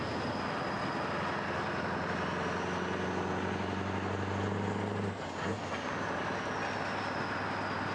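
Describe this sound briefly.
Scania R500 truck's V8 diesel running through an open straight-pipe exhaust as the truck rolls slowly, a steady low engine note with a high whine that slowly rises and falls.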